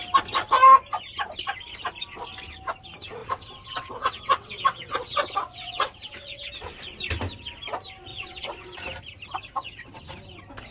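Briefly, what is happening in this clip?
A flock of Aseel chicks peeping continuously in a high, busy chorus while they are given feed, with a hen clucking now and then.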